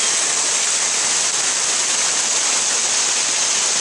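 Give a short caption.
Small cascading waterfall splashing over stone ledges.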